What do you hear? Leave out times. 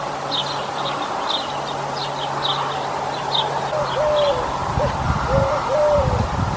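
Eurasian collared dove cooing, a low coo phrase repeated over and over with short pauses, while small birds chirp quickly and high in the background.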